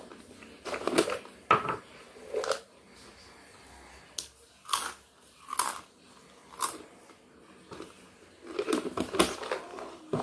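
Close-up eating sounds: crisp food bitten and chewed, in a series of sharp, irregular crunches that bunch together near the end, with handling of a plastic food jar.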